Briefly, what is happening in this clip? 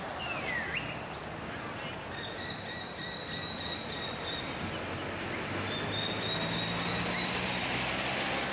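1995 Jeep Cherokee Limited driving past on a road.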